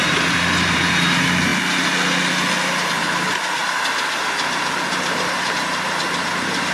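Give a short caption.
New Holland T6070 tractor engine running steadily while pulling a Vicon RV 1601 round baler, with the baler's machinery clattering and rushing on top.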